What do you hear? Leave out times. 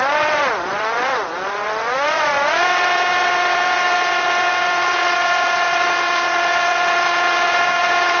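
Parrot Disco fixed-wing drone's electric motor and pusher propeller running in flight, heard from a camera mounted on the aircraft. Its pitch rises and falls with the throttle.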